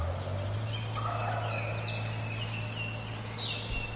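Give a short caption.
Birds calling in spring hardwoods.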